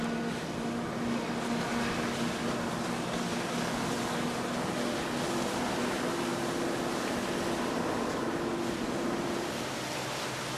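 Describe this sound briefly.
Jaguar Marine J43 center-console powerboat running at speed: a steady engine drone over the rush of water and wind.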